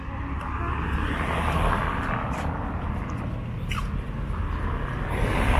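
Street traffic: cars passing on the road, their tyre and engine noise swelling as one goes by about one and a half seconds in and another near the end.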